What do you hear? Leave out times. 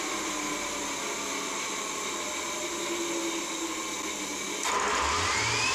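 TS-20B aircraft turbostarter, a small gas turbine, running with a loud rushing noise.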